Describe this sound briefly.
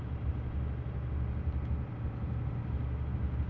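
Engine and road noise of a moving vehicle heard from inside the cab.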